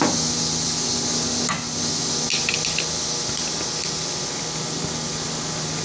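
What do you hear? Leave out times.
Light clicks and clinks of small metal parts being handled: a motorcycle carburetor body and its float-bowl screws.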